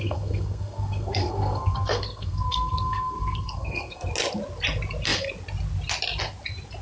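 Cats crunching dry kibble: irregular sharp crunches and clicks, a few much louder than the rest, over a steady low hum.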